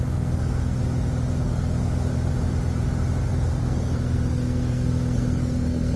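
Single-engine light aircraft's piston engine and propeller droning steadily, heard inside the cockpit in level flight. The pitch holds constant, a steady low hum.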